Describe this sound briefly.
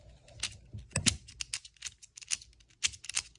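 A tiny non-magnetic keychain GAN 3x3 speed cube being turned by hand.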